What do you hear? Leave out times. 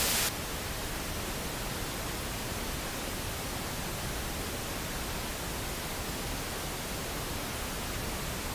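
Television static.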